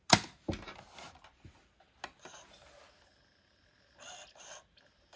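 Pop-up lid of a Technics SL-XP150 portable CD player snapped shut with a sharp click, followed by a second, smaller click. Then small mechanical ticks and two brief soft whirs as the disc spins up and is read.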